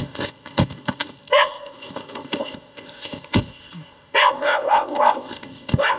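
A dog barking several times, mixed with sharp clicks and snaps as the plastic dashboard trim around the head unit is pried loose with a plastic trim tool.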